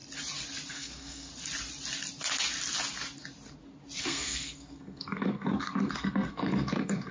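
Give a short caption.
Bubble wrap crinkling and rustling as it is pulled off a boxed laptop, with many sharp crackles through the first two-thirds.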